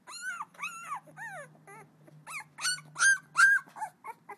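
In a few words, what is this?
puppy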